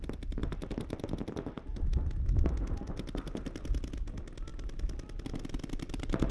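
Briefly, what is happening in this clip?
Paintball markers firing rapid, continuous streams of shots.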